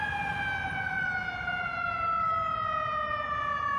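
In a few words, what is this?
fire truck siren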